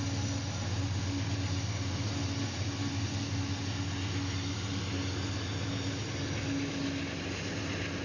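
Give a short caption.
GE Dash-9 diesel-electric locomotives of an empty ore train running past with a steady low engine drone, with the clatter of the empty ore wagons rolling over the rails.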